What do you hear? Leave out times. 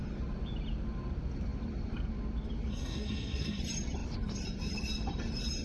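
Hong Kong Light Rail vehicle rolling slowly across the depot's curved pointwork and passing close by. Its wheels click over the rail joints and points.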